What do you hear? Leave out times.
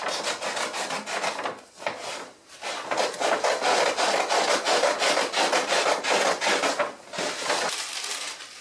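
A large roll of brown kraft paper rustling and crackling loudly as it is unrolled and handled on a workbench.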